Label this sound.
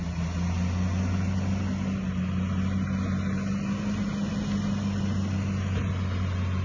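bulldozer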